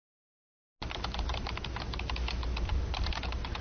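Silence for about a second, then rapid typing on a laptop keyboard, many quick key clicks over a low hum.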